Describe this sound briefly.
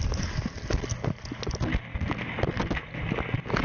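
Dishwasher running mid-wash, heard from inside the tub: water spray spattering and drumming irregularly on the racks and the camera's waterproof housing, over the low steady hum of the wash pump.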